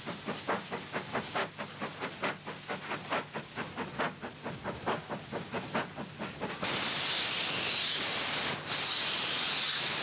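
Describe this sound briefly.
Steam locomotive chuffing.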